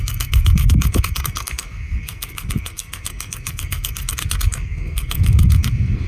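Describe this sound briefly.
Manual hand-squeeze hair clippers cutting hair.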